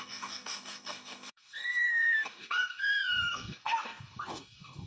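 A dog whining: a run of high-pitched, drawn-out whines that bend slightly in pitch, from a dog eager to get at the water in front of it. Before them comes a short stretch of rhythmic rustling over a steady hum, which cuts off about one and a half seconds in.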